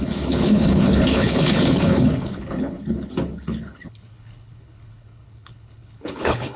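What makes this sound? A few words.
water tap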